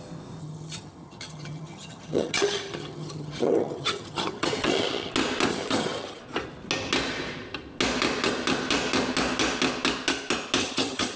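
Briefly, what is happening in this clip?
Planishing hammer striking a metal repair panel held on a dolly, in rapid, evenly spaced light blows that smooth out the hammer marks.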